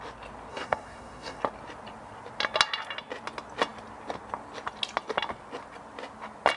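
Wooden spoon and fork clicking and scraping on a stainless steel serving tray, irregular taps with a quick cluster about two and a half seconds in and two louder knocks near the end, along with chewing.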